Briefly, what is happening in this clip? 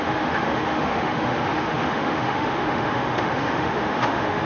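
Steady rumble of an idling vehicle engine, with a faint steady high tone over it and a few light clicks.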